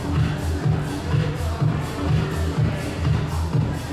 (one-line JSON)
{"title": "neoscenes: Luna Park disco security", "latitude": "-33.85", "longitude": "151.21", "altitude": "23", "timezone": "Australia/NSW"}